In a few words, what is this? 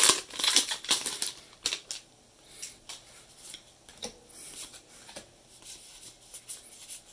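foil wrapper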